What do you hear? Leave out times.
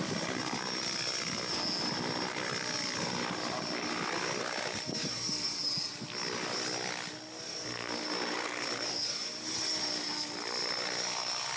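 Radio-controlled aerobatic helicopter flying.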